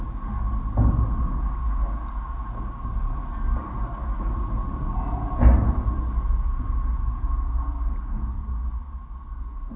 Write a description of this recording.
Dual contact microphone recording of a metal fence, placed beneath a large willow tree. Tree branches are swaying in the wind and brushing against the fence, resulting in random reverberating percussive sounds. Also, a nearby highway traffic sounds are heard through the fence as a persistent resonant drone.